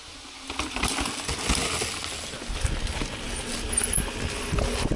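Mountain bike clattering over a rocky, leaf-covered trail: tyres on leaves and rock, with a dense run of knocks and rattles from the bike, starting about half a second in. A thin, high squeal comes in near the end.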